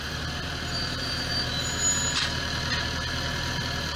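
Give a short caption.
Deutz-Fahr tractor engine running while its front loader sets a hay bale on the stack and the tractor backs away.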